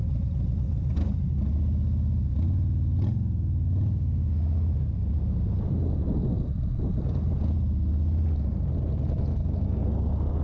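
Harley-Davidson Street Glide's V-twin engine running on the road while pulling a trailer, its low note fairly steady with a brief dip about six and a half seconds in.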